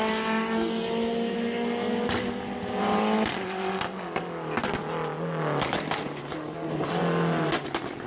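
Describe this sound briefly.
Rally car engines revving hard and climbing through the gears, the pitch rising in steps between shifts.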